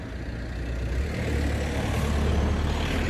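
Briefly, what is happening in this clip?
A road vehicle passing close by.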